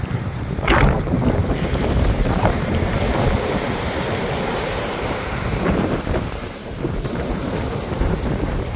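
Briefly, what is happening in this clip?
Ocean surf washing up the beach, with wind buffeting the microphone.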